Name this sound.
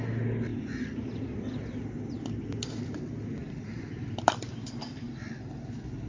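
cricket bat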